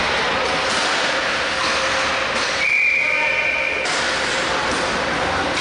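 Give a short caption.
Ice hockey practice in an echoing rink: a steady hiss of skates cutting on the ice, with occasional knocks of sticks and pucks.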